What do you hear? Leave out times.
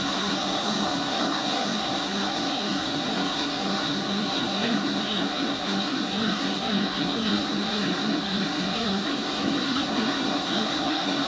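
Ashirwad pulverizer grinding mill running steadily under load, grinding grain fed from its hopper: a constant motor hum with a dense grinding noise and a steady high whine.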